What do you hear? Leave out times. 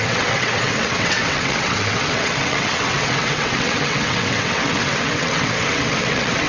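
Small single-cylinder petrol engine running steadily, driving a belt-driven dry coffee husking machine, with a continuous mechanical noise from the huller.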